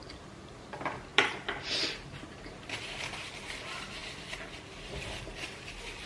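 Close-up eating sounds from a sushi meal. A few sharp clicks and knocks of utensils and food container come between a half and one and a half seconds in, then softer mouth and handling noises with small clicks.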